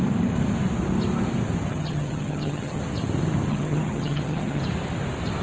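Steady low outdoor rumble, with faint short high chirps scattered through it.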